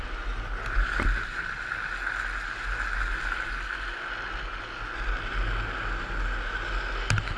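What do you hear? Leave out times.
Drift trikes riding downhill on asphalt: wind buffeting the on-board camera microphone as a low rumble, with the hard plastic-sleeved rear wheels scraping and sliding on the road.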